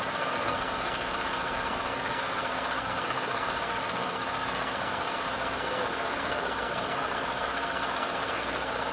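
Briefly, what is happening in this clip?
Utility bucket truck's engine idling steadily.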